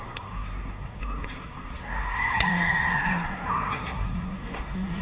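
A faint, drawn-out bird call about two seconds in, lasting close to two seconds, over a low steady hum and a few light clicks.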